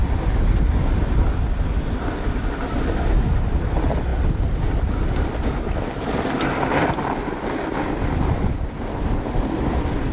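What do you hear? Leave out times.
Fat-tire bike rolling over packed snow, its tyre noise mixed with steady wind buffeting the camera microphone, with a few sharp clicks along the way.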